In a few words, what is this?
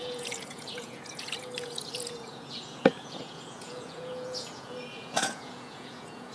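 pouring water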